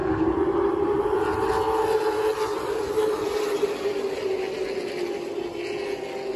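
Super trucks racing past on an oval track, their engines running at speed. The engine note rises slightly as they come by, then drops and fades as they pull away into the turn.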